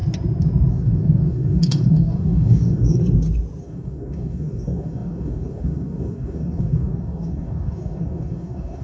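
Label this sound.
car interior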